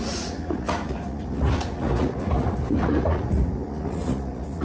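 A few light knocks and taps of things being handled at a kitchen counter, scattered about a second apart.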